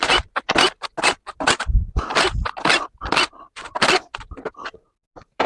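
An irregular series of sharp metallic clicks and knocks as metal parts are handled on the C20LET's camshaft and cam bearing caps, with a cordless power tool set down on the cylinder head. There is no steady motor sound.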